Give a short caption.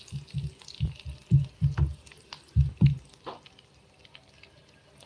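Metal spoon stirring chopped onions frying in oil in a mini cooker's nonstick pot: quick scraping and knocking strokes against the pot over a light sizzle.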